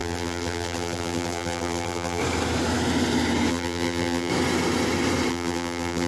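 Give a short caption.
Kubota DC-105X tracked combine harvester's diesel engine running steadily under load, its cutting and threshing gear working as it crawls through deep mud.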